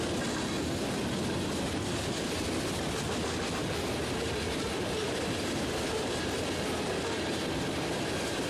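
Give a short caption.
Freight train of covered hoppers and tank cars rolling past: a steady, loud rumble of steel wheels on rail with the clickety-clack of wheels over rail joints.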